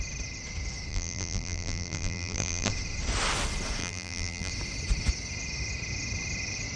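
Night insects chirping steadily in high-pitched trills, with a brief rush of noise about three seconds in.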